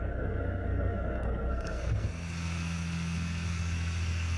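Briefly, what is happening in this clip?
Boat engine drone heard underwater, a muffled low rumble with a steady whine.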